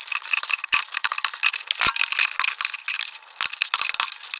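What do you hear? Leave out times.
Hand tools (blade, chisel and flat file) scraping and filing a hard plastic grille frame, trimming off leftover mounting nubs.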